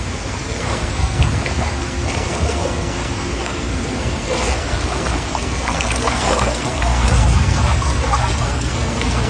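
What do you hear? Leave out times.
Steady trickling rush of water around a ride boat drifting along its water channel, over a low rumble.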